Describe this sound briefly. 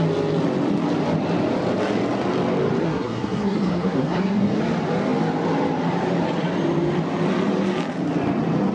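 Several race car engines running loud as the cars lap a figure-8 track, their pitch rising and falling as they accelerate and ease off, heard from the grandstand.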